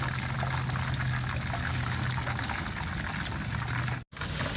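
A whole largemouth bass frying in hot oil in a pan, sizzling and crackling as it is turned with tongs, over a steady low hum. The sound drops out for an instant near the end.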